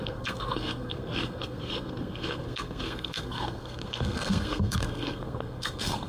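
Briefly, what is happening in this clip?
Close-miked biting and chewing of a crisp red apple.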